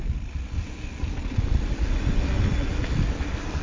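Wind rumbling over the camera microphone as a mountain bike rolls downhill on asphalt, with tyre noise underneath.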